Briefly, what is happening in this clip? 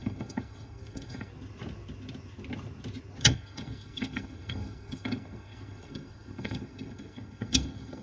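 Cables and connectors being handled at the back of a DVR: irregular clicks and knocks of plugs and cable ends, with some rustling, over a low steady hum.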